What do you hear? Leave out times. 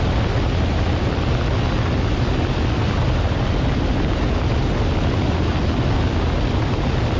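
Luscombe light airplane in level flight, heard from a wing-mounted camera: a steady low drone of engine and propeller under the rush of air over the camera, unchanging throughout.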